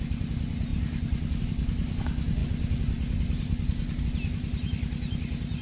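Steady low rumble of outdoor ambience, with a small bird giving one short trill of rapid high notes about two and a half seconds in.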